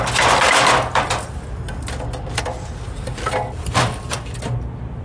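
Wooden kindling sticks, paper cups and cardboard being packed into a steel wood stove's firebox: a busy rustling and clattering in the first second or so, then scattered sharp knocks of wood against the steel.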